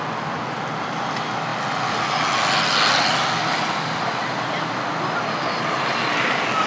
Soundscapes > Urban
Every year there is an event where several thousand people ride their bicycles around the city. This is one of the locations I chose to record, on a downhill near a freeway with some construction and pressure washing so there are various other sounds as well.